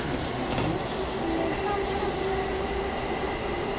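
Electric train in motion, heard from inside the car: a steady rumble of wheels on the track with a steady hum running through it.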